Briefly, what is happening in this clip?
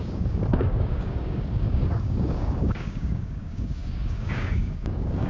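Rushing airflow of a paraglider flight buffeting the action camera's microphone: a heavy low wind rumble that swells and eases in uneven gusts.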